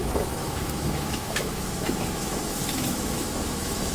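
Osaka Metro Midosuji Line 10 series (IGBT inverter) subway train running, heard from inside the car: a steady low rumble of wheels and running gear, with a brief thump at the start.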